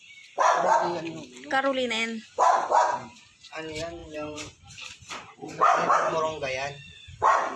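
A dog barking repeatedly, in short loud barks at irregular intervals of about a second.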